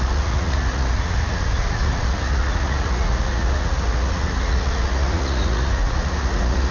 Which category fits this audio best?
Soundscapes > Nature